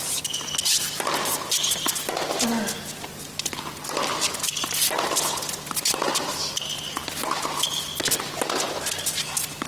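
Tennis rally on a hard court: racket strikes and ball bounces coming about once a second, with short squeaks of shoes on the court between them.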